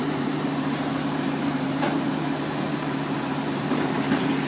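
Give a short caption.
Automated side-loader garbage truck working.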